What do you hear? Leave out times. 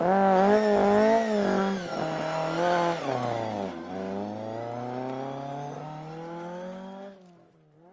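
Rally car engine revved hard again and again.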